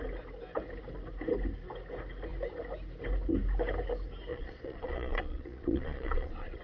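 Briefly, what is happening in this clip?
Choppy water slapping against the rubber tube of an inflatable boat.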